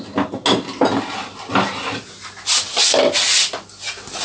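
Glass storage jars knocking and clinking as they are handled and picked up, with a short stretch of rustling about three seconds in.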